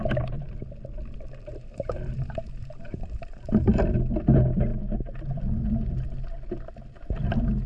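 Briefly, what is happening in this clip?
Muffled underwater noise from a submerged camera: water rushing and gurgling against the housing as the diver swims, with a few short low hums.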